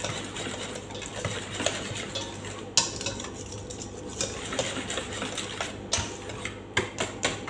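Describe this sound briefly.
A utensil stirring flour-and-water batter in a stainless steel bowl, scraping and clinking against the metal.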